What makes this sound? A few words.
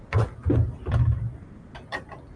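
knocks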